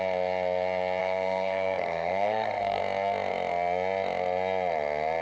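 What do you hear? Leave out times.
Stihl MS 070 two-stroke chainsaw running at full throttle while cutting through a thick mango trunk.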